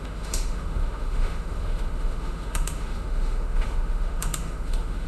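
A few faint, scattered clicks of a computer keyboard and mouse being operated.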